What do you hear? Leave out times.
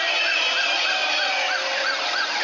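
A siren sounding in a fast, even warble without a break, over the noise of a large street crowd.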